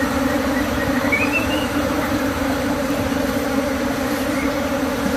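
A colony of bees buzzing at a hive box, a faint, steady low hum.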